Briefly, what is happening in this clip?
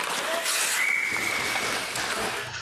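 Ice skate blades scraping and carving on the ice, with sharp clicks and clacks of sticks and puck, heard close up from a player's helmet.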